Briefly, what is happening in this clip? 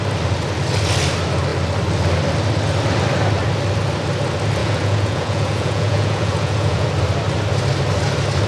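Demolition derby trucks' engines running steadily and loudly, with three short hissing bursts.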